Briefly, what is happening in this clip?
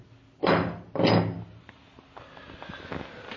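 Scooter variator parts being handled on a wooden workbench: a run of small knocks and clatters.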